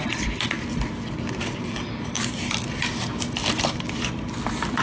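Small cardboard box of an eyeshadow quad being opened and handled by hand: a series of light clicks, taps and scrapes of packaging, with the sharpest clicks about half a second in and near the end.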